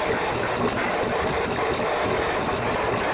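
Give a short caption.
Drill press running with its bit boring a hole into a block of purpleheart wood: a steady motor hum under the rasp of cutting.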